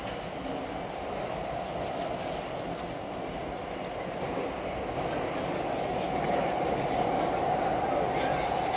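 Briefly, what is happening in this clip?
Bucharest metro train running, heard from inside the passenger car.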